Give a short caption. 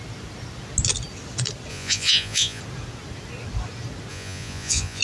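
Small plastic Lego pieces clicking as they are handled and fitted together.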